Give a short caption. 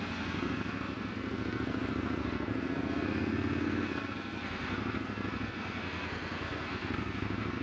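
Triumph Scrambler 1200 XC's parallel-twin engine under way: it rises in revs several times with short dips between.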